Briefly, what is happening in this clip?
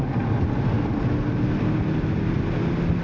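2012 Mini Cooper S's turbocharged 1.6-litre four-cylinder engine heard from inside the cabin at track pace. The engine note rises and falls as the car accelerates and slows through corners, over steady road and wind noise.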